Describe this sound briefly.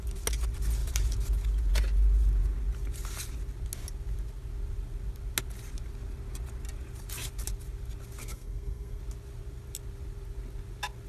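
Scattered small clicks and taps of fingers and metal tweezers handling the parts of an opened OnePlus 3T smartphone.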